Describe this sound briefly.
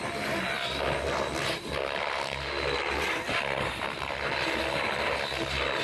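Radio-controlled helicopter flying aerobatics: a steady high whine from its motor and rotor over a loud rushing noise, with an uneven low rumble underneath.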